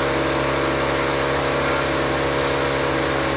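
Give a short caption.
Engine of a Cricket single-seat gyrocopter running on the ground with the rotor turning slowly.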